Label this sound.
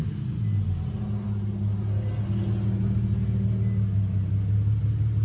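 car engine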